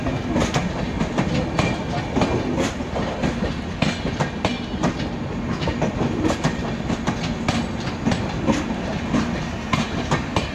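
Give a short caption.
Humsafar Express passenger coaches rolling past at close range, their wheels clattering over the rail joints in a steady run of sharp, uneven clicks over a continuous rumble.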